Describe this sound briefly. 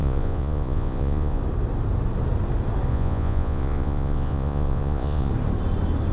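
Jammed road traffic heard from a slow-moving motorcycle: car, bus and truck engines running together as a steady low rumble.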